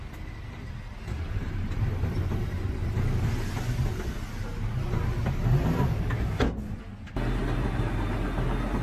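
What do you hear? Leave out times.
Heavy diesel engine of earthmoving machinery working, its pitch rising and falling as it is revved under load.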